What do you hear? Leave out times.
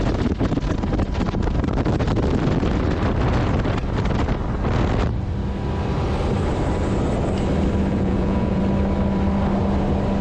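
Wind buffeting the microphone and water rushing past a rigid inflatable speedboat running at speed.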